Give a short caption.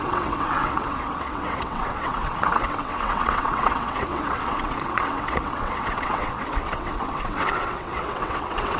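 Haibike Sduro e-mountain bike rolling fast downhill on a gravel track: steady tyre noise on gravel with frequent small knocks and rattles from the bike over bumps.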